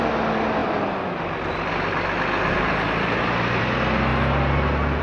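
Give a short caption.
Heavy diesel truck engines running: a loaded Volvo truck pulls away past the camera.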